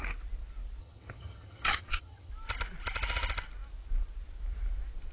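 Airsoft electric rifle firing: two sharp cracks about one and a half seconds in, then a short full-auto burst, a fast buzzing rattle, about two and a half seconds in. A low wind rumble on the microphone runs underneath.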